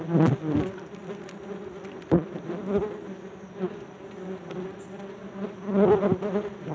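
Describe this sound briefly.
Yellow jackets buzzing around the phone, a steady insect drone that swells loud each time a wasp flies close past the microphone, several times over. A few sharp clicks are heard as well.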